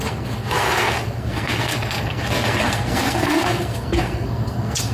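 A man breathing out heavily through the mouth, three long breaths spaced about a second or more apart.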